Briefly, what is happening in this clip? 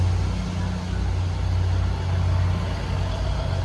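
Taiwan Railways DR3100 diesel multiple unit pulling out of the platform: its underfloor diesel engines run with a loud low drone, under the steady rumble and rush of the cars rolling over the rails.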